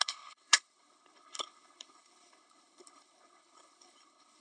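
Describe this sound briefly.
Kitchen knife chopping carrots on a wooden cutting board.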